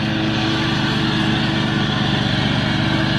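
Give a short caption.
Exmark Turf Tracer 36-inch walk-behind mower's Kohler Command engine running steadily while mowing grass, its pitch holding even with only small rises and dips in level.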